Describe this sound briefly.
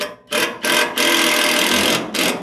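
Cordless drill spinning up and boring a pilot hole into a steel container floor channel with a 15/64-inch bit.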